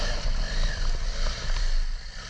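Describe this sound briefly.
Adventure motorcycle engine running under way.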